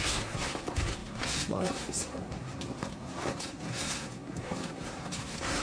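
Pliers cutting the metal hog rings that fasten a car seat's cover to its foam cushion: scattered short clicks and snips amid the rustle of the cover being pulled back.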